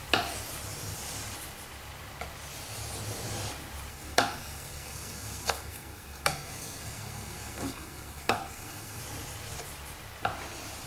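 Knife blade stroked across a wet 800-grit whetstone, one stroke on one side then one on the other, each stroke a faint scrape with a brief sharper edge to it, about seven in all at irregular intervals. These alternating finishing strokes straighten and smooth the edge after each side has been sharpened.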